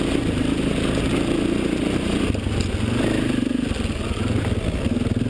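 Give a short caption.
KTM dirt bike's engine running under way on a rough trail.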